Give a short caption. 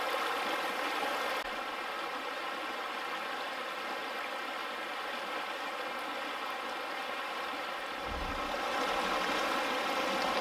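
Shallow mountain stream running over rocks, a steady rush of water.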